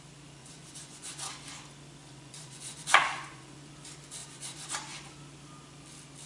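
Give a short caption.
Chef's knife slicing a tomato into thin rounds on a cutting board.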